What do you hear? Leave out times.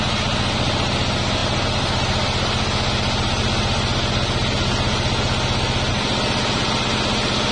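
Large sawmill band saw running steadily as a durian-wood beam is fed through the blade: a constant low drone with a thin high whine over it.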